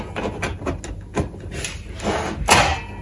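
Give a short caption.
Small clicks.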